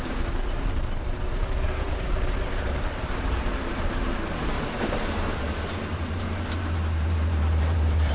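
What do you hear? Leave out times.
Off-road recovery truck driving, heard from inside the cab: a steady low engine and drivetrain drone with road noise, the engine note rising and falling a few times with the throttle.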